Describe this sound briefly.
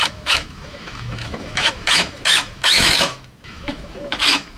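Cordless drill with a thin bit drilling pilot holes in timber boards to keep the wood from splitting.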